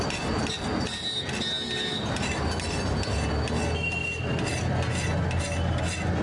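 Metal scraper scraping and knocking across a large flat iron griddle (tawa), clearing off cooked egg residue in quick repeated strokes, several a second.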